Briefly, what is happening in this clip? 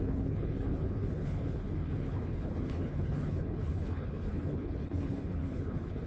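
Hino Blue Ribbon City Hybrid bus on the move, heard from inside the cabin.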